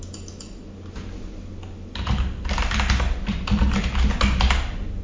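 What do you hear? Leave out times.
Typing on a computer keyboard in bursts of rapid key clicks.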